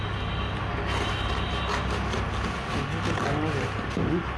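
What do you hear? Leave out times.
Scissors cutting through packing tape and cardboard on a shipping box: a few scattered snips and scrapes over a steady low hum.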